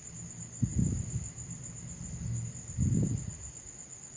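A faint, steady high-pitched trill, rapidly pulsing, runs throughout, with two soft low rustles about a second in and just after three seconds.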